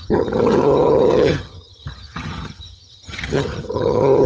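She-camel groaning in two long, low calls, one just after the start and one near the end, as her prolapsed uterus is pushed back in by hand.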